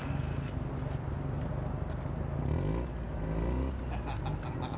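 A car engine running close by, its pitch rising and falling a few times, loudest about three seconds in.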